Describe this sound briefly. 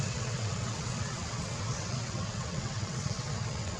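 Steady outdoor background noise: a low rumble with a faint hiss above it, and no distinct events.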